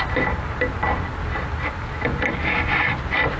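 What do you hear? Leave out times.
Irregular light metallic clicks, taps and scrapes of a steel brake line and its flare nut being worked against a new drum-brake wheel cylinder while the line is bent around to start the nut in its threads.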